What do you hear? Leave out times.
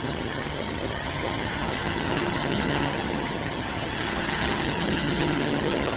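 Shallow surf washing up over wet sand and draining back.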